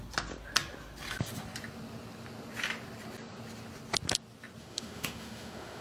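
Small handling sounds: a few sharp clicks and knocks, with light scratching and rustling of pencils on the paper of a colouring book, over a faint steady hum.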